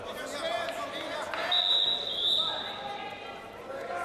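A referee's whistle: one short, high blast about halfway through, among voices calling out in the hall.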